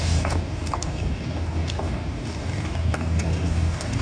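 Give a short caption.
A cat eating from a bowl.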